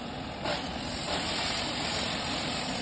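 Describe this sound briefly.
Fan-assisted stove fire burning: a steady blowing noise with a low hum under it and a few brief crackles.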